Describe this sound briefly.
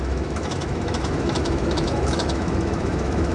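Steady din of a casino slot floor, with a Konami Dragon's Victory video slot playing its free games.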